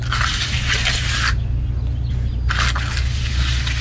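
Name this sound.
trowel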